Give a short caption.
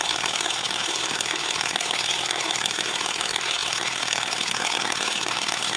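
Homemade inline-twin magnetic piston engine running: coils pull and push its two rare-earth magnet pistons, switched by an optical sensor and a relay, making a steady mechanical clicking clatter that starts abruptly. The engine is running at only half power.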